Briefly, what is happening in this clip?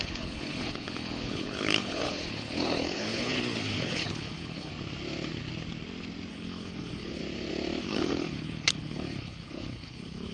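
Dirt bike engine revving hard and dropping back, over and over, as the bike is ridden around a motocross track, heard from on board.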